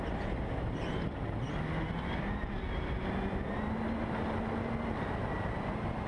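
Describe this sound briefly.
Rally car engine running hard at speed, its pitch climbing and dropping several times with gear changes and throttle, heard on board over steady tyre and gravel noise.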